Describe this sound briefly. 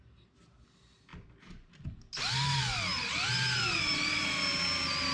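Cordless drill driving a screw through a thermostat wall plate into the wall.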